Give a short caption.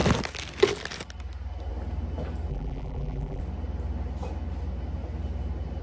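A phone being handled and set in place on a hard surface.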